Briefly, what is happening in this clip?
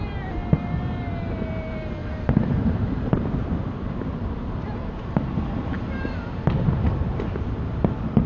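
Distant aerial fireworks shells bursting in sharp, irregular bangs, about eight in all, over a steady background hum.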